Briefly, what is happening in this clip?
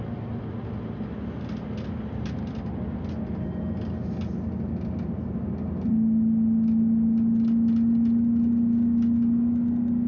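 Scania K230UB city bus running, heard from inside.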